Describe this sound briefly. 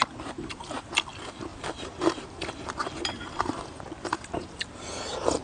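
Two people chewing and crunching raw vegetables and rice close to clip-on microphones: a faint, irregular run of small crisp crunches and mouth sounds.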